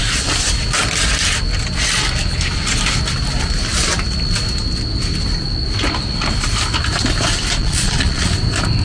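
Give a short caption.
Banana leaves rustling and a stone pestle scraping in a stone mortar (cobek), in short irregular strokes, over a steady low hum.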